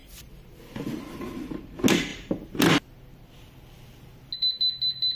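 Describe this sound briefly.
Ultenic K10 air fryer's basket drawer slid in and shut with two loud clunks.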